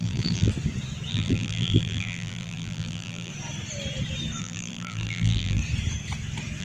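Outdoor rural ambience: small birds chirping here and there over a low, uneven rumble on the microphone.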